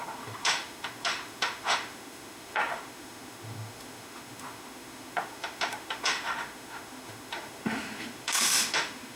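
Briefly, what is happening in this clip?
Small metal hotend parts being handled by hand, giving scattered sharp clicks and light taps as wires are worked into an aluminium heater block.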